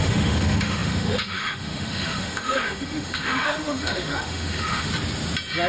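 Chicken pieces in masala gravy sizzling and frying in a large flat iron pan, stirred with a metal ladle that scrapes and clicks against the pan every second or so. A heavier low rumble under the sizzle drops away about one and a half seconds in.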